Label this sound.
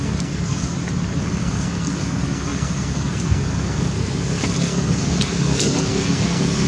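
vehicle engine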